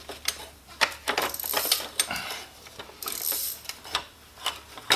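Metal exhaust header pipes and clamp hardware being handled and fitted by hand: irregular clicks and knocks of metal on metal, with a couple of brief scrapes.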